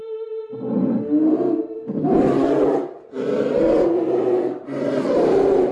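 Polar bear roaring: four harsh, breathy roars of about a second each, one after another.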